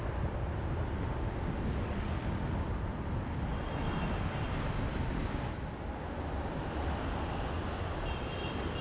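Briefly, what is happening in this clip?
Steady road and traffic noise from a vehicle driving through city streets, with the rumble of engine and tyres.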